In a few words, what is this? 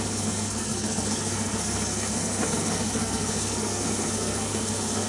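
milling machine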